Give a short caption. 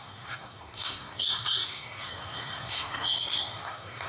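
Bird chirps repeating throughout, short calls coming in clusters, over a steady, high insect drone.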